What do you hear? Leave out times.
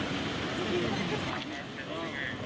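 Men's voices talking and calling out over a loud, steady outdoor rumble. One voice is making a public announcement, with other voices overlapping it.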